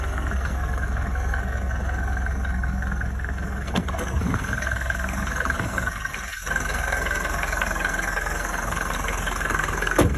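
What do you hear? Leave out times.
Mercedes-Benz W123 200D's four-cylinder diesel engine running steadily, heard from inside the cabin.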